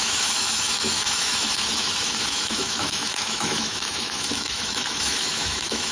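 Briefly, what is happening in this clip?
Food sizzling steadily as it dry-fries in a kadai, with a metal spatula scraping and clicking against the pan many times as the pieces are stirred and turned.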